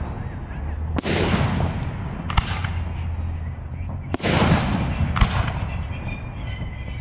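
Aerial firework shells bursting in the sky: five sharp booms a second or two apart, each followed by a fading crackle.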